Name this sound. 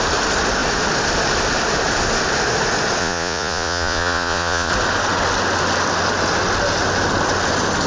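ocean waves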